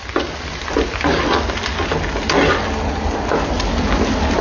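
Spatula scraping and knocking against a frying pan as scrambled egg, onion and peanuts are stirred, over a steady sizzle of frying. The scrapes come irregularly, several to a second at most.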